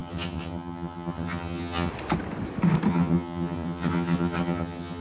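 A landed fish and fishing gear being handled at a bucket and plastic bag: scattered clicks and knocks, with one louder thump about three seconds in.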